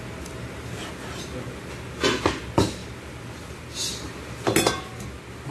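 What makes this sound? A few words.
knife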